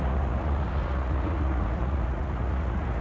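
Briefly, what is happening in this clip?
Steady road traffic: motor vehicle engines running, a continuous low-pitched noise.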